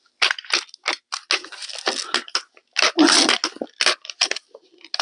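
Daisy Model 840 multi-pump air rifle being readied for a shot: a quick series of plastic-and-metal clacks from working its pump lever and action, several per second.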